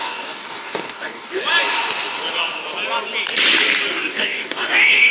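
Footballers shouting to each other across the pitch, the loudest call near the end, with a sharp thud of a kicked ball a little past halfway and a few lighter knocks.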